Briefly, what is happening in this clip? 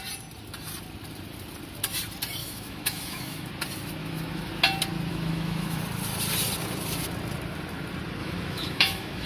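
Roti frying on a hot steel griddle with a steady sizzle. A metal spatula clinks sharply against the pan a few times with a short ring.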